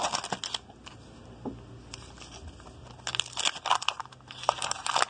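Wrappers of a 1988 Fleer baseball card rack pack crinkling and tearing as a wax pack is pulled out and opened by hand. The crinkling stops after about a second and starts again a little past halfway.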